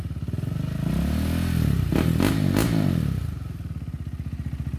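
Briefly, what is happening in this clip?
KTM RC 390's 373cc single-cylinder engine running with the exhaust removed, blipped and revved so that it cracks and pops repeatedly: backfires from the open header pipe.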